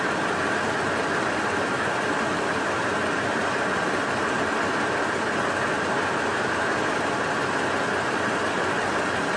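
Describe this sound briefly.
Steady background hiss with no distinct events: an even, unchanging noise.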